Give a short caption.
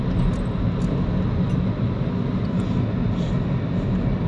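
Steady low road and engine rumble heard inside a moving taxi's cabin, with scattered faint ticks.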